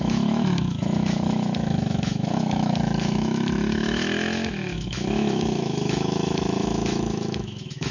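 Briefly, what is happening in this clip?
Honda Wave 100 motorcycle, rebuilt as a trail bike, pulling away under throttle.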